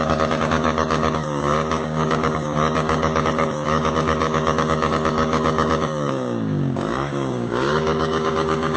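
Honda CG Titan single-cylinder motorcycle engine running through an aftermarket muffler, idling with short throttle blips about one and a half, two and a half and three and a half seconds in. Later the revs drop and pick up again twice.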